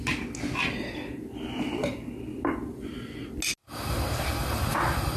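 Scattered faint clicks and taps of a utensil against a plate. After a brief gap, a knife cutting on a cutting board, one louder click among the cuts.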